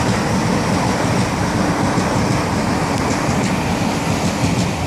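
Passenger train running past close below, a steady rolling noise of its wheels on the rails with a few faint clicks.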